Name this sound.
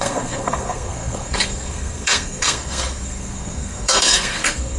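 kitchen utensils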